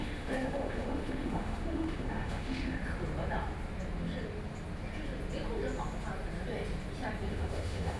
South Station Road, Shanghai - In the convenience store inside
In the convenience store inside, Radio program sound, Voice prompts to enter the store when, Binaural recording, Zoom H6+ Soundman OKM II
Shanghai, China, 28 November 2013